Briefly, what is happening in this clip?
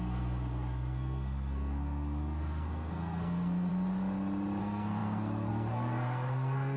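Cummins turbo-diesel in a Dodge Ram pickup, heard from inside the cab, pulling away from a stop.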